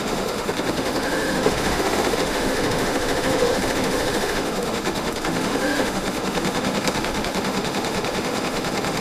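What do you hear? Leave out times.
Computerized embroidery machine stitching out a free-standing lace design on water-soluble stabilizer.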